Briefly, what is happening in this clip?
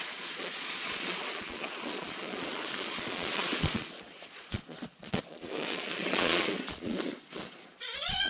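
Wind rushing over the microphone outdoors, a steady hiss that swells and fades, with a few scattered knocks.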